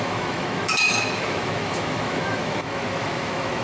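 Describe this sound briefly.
Metal kitchen tongs clinking against ceramic ramen bowls as toppings are placed.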